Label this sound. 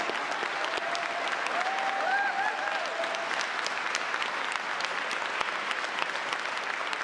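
applause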